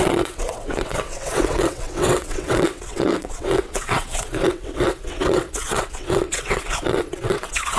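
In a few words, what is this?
ice chewing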